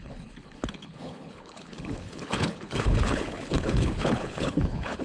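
Hooked snakehead thrashing at the surface beside a kayak, throwing up water in irregular splashes that grow loud from about halfway through. A knock at the start and another about a second in.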